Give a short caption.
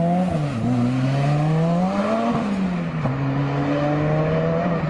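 Ford Escort RS Cosworth race car's turbocharged Cosworth YB four-cylinder engine revving up and easing off again and again as the car is driven, its note rising and falling. It is running after a misfire fix.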